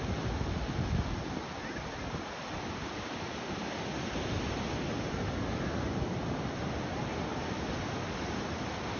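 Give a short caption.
North Sea surf breaking and washing in over a sandy shore, with wind rumbling on the microphone.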